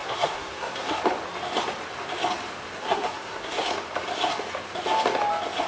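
Plastic hand-crank juicer being turned, its auger crushing pomegranate: a rhythmic rubbing, grinding stroke about every two-thirds of a second, with a short squeak near the end.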